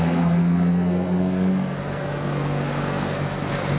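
Pickup truck driving past close by, its engine note dropping to a lower pitch about two seconds in, over steady road traffic.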